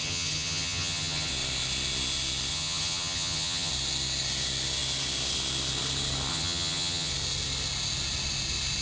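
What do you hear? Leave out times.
Aircraft engines running on the airfield: a steady high whine over a lower drone.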